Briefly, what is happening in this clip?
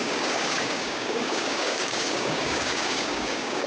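The North Fork of the Virgin River running through a narrow sandstone canyon: a steady wash of shallow flowing water. Frequent short, sharp splashes and knocks sound close by at irregular moments.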